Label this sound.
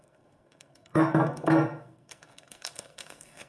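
glass jug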